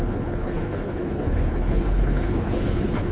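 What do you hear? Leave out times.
Samsung front-loading washing machine running: a steady mechanical hum.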